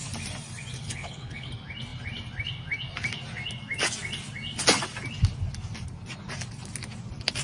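A bird singing a run of short, repeated chirped notes, about three a second for a few seconds, over a steady low background hum. A few sharp clicks and a soft thump come near the middle.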